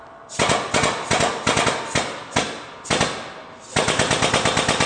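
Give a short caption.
Shop press's air-over-hydraulic pump driving the ram down to press a taper bearing onto a transmission main shaft. It runs in two short continuous bursts.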